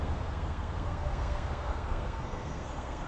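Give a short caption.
Car driving on wet city roads, with steady tyre and road noise over a low engine rumble.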